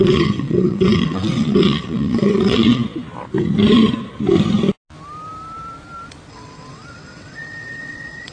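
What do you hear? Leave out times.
A string of dubbed animal calls. First a short falling call and a quick run of high chirps.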